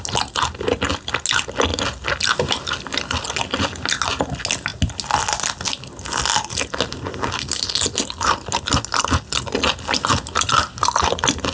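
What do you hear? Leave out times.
Close-miked chewing of thinly sliced raw damselfish (jaridom) sashimi, with many irregular crisp crunches as the fish's hard bones break between the teeth.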